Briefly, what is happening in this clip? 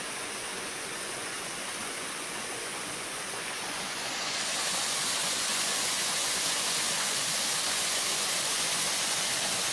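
Shallow creek water running over rock ledges and riffles, a steady rushing.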